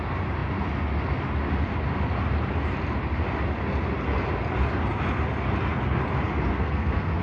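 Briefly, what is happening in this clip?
Freight cars of a Canadian Pacific train rolling past (gondolas loaded with scrap, boxcars and autoracks): a steady, continuous rumble of steel wheels on the rails.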